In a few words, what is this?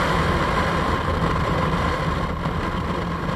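motorcycle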